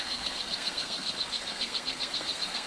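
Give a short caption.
Strawberry poison dart frog calling.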